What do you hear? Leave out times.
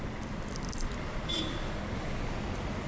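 City street traffic noise: a steady low rumble of passing vehicles.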